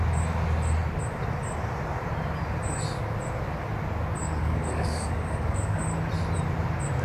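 Outdoor ambience: a high-pitched insect chirping in an even rhythm, about three chirps a second, over a steady low rumble.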